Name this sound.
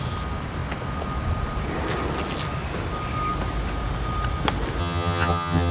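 insects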